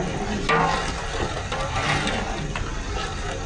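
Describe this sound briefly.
Metal utensils knocking and scraping against large cooking pots at irregular intervals.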